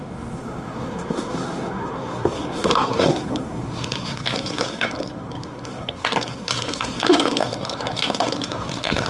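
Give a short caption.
Potting soil and roots of a Syngonium Pixie crackling and rustling as gloved hands work the root ball out of its pot and tease it apart.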